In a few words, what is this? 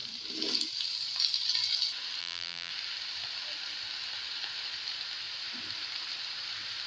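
stir-frying food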